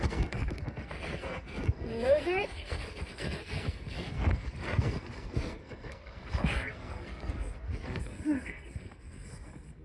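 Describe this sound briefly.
Wind buffeting an action camera's microphone as a low, steady rumble. Irregular knocks and clicks come from the camera being handled and bumped as it moves, with a brief murmured voice now and then.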